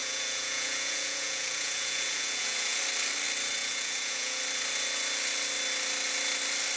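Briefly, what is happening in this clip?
Cordless drill running a twist bit into a padlock body held in a bench vise.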